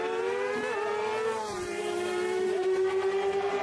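Kawasaki Ninja ZX-6R 636 inline-four sport bikes accelerating hard off a drag-race start: the engine note climbs steadily in pitch, drops at a gear change a little under two seconds in, then holds level.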